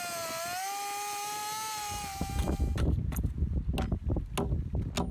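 Chainsaw running at high revs as it cuts a flat notch into a round wooden fence rail, its pitch dipping briefly under load, then cutting off suddenly a little over two and a half seconds in. After that a hammer gives a rapid series of sharp strikes, about two to three a second, driving a pole barn spike (shank nail) through the rail into the post, with wind rumbling on the microphone.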